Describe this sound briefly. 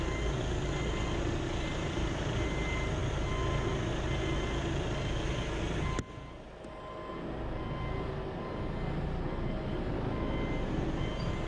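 Truck reversing alarm beeping steadily in even, repeated beeps as the tractor-trailer backs its container trailer, over the low running of the truck's diesel engine.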